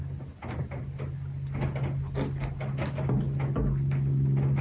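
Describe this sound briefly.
Tarot deck being shuffled by hand.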